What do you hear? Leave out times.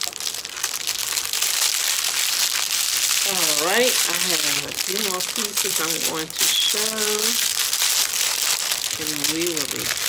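Plastic bags crinkling and rustling while jewelry is handled, almost without pause for the first two-thirds.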